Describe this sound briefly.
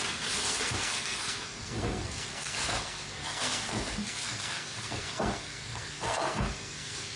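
Wooden spatula working thick fufu dough in an aluminium pot, with scraping and irregular knocks of the spatula against the pot.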